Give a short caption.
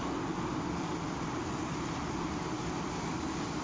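MTR M-Train heard from inside the carriage while it stands in a tunnel: a loud, steady rush of the train's running equipment with a faint whine.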